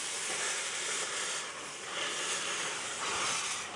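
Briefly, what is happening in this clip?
Corpet-Louvet 0-2-0 tank steam locomotive: after a steady low hiss.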